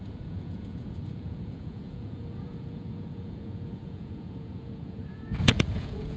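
Steady airliner cabin noise as the plane descends to land. Near the end come a few sharp, loud thumps.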